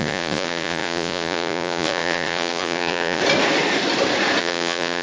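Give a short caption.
Road bicycle climbing a steep wet road at slow speed, heard from a camera on the rider: a steady rolling rumble of tyres and bike with irregular small clicks and rattles.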